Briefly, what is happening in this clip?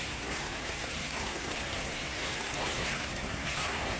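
Steady splashing and churning of pool water from a swimmer's arm strokes and kicks.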